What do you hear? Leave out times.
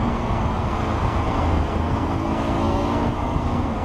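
Motorcycle engine running at low road speed, its pitch rising and falling several times with the throttle, under heavy wind noise on the camera microphone.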